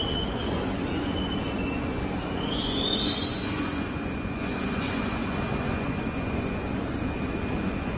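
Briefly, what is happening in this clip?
New York City subway train running on the IRT Lexington Avenue line under a steady low running noise.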